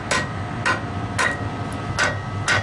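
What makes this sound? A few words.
hammer and anvil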